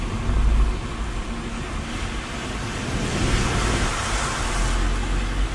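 Inside a moving car on a wet road: the steady low rumble of engine and road, with tyre hiss that swells and fades again about halfway through.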